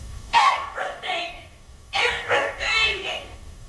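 Performers' voices making short, high-pitched wordless calls in two bursts, one about half a second in and one about two seconds in.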